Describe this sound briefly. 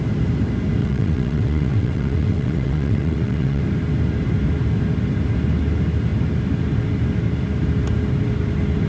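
Airliner cabin noise heard from a window seat: a steady rumble of engines and airflow.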